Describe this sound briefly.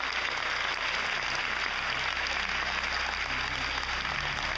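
Audience applauding in a theatre, a dense patter of many hands.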